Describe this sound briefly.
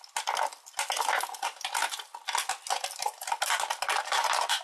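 Thin plastic drink bottle crinkling and crackling as it is squeezed and cut into with a Swiss Army knife blade, with many small clicks.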